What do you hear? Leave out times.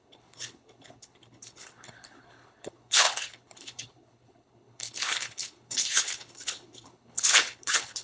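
Foil wrapper of a trading-card pack being torn open and crinkled in the hands, in a string of short crackles.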